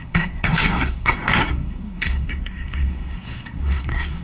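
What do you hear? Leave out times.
Plastic Lego Duplo bricks and plates clicking and clattering as they are handled and pressed together, in irregular clusters of sharp clicks.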